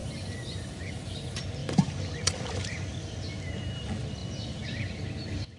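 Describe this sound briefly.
Small birds chirping and calling over a steady outdoor background hum.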